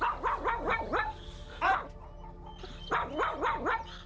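Small Maltese bichon barking aggressively in quick high-pitched volleys: about five sharp barks in the first second, a lone bark near two seconds, then another rapid run of about five. It is reactive barking at a larger dog.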